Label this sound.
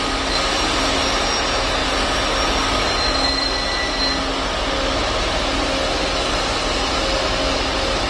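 diesel locomotive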